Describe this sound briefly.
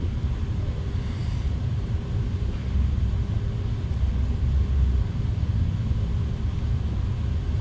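Steady low rumble of outdoor background noise.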